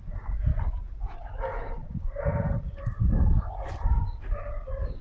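Dobermann giving several short barks and whining yips while it jumps up and tugs in rough play.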